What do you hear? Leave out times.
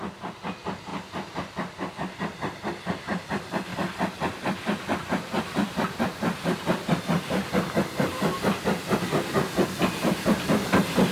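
BR Standard Class 2MT 2-6-0 steam locomotive No. 78018 running with a train, its exhaust beating in an even, quick rhythm that grows steadily louder as it approaches.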